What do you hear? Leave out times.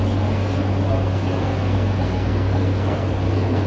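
Interior of a Stadler FLIRT electric multiple unit: a steady low electrical hum under an even rushing noise.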